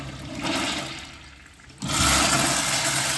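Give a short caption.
Wall-hung urinal's flush valve flushing, water rushing into and around the bowl.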